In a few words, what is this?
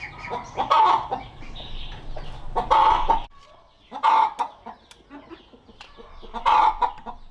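chicken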